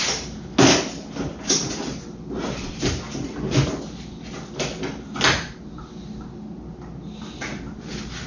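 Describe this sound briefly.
Small clamps being handled and set on the edge of a foam-and-plywood boat hull.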